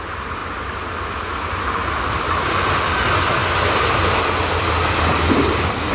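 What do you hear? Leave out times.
Red diesel multiple unit passing on the line.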